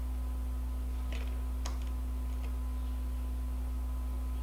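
Steady low electrical hum with a few faint computer mouse clicks, two of them about a second and a half and two seconds in.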